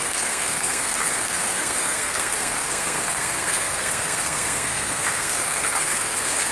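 Steady hiss of rain falling, with a few faint clicks.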